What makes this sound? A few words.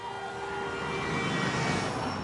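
car horn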